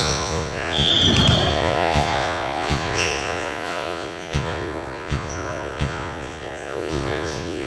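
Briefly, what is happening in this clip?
Indoor volleyball play in a large, echoing gym: the ball is struck and bounces on the hardwood floor again and again, with players' voices calling out throughout.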